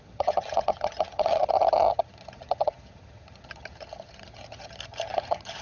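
Quick runs of light knocks and clicks, with a short scraping rustle about one and a half seconds in and a few more scattered clicks near the end.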